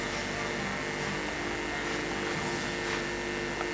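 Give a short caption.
A steady hum under an even hiss, with no clear event.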